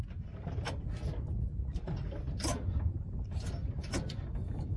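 Recoil starter of a small boat engine yanked several times in quick pulls, the rope whirring out each time, while the engine turns over without catching. The crew say the engine is broken.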